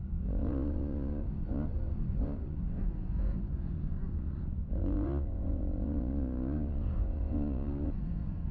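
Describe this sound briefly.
Motocross dirt bike engine heard close up from on board, revving hard and falling back again and again as the rider accelerates out of turns, shifts and rolls off for corners and jumps.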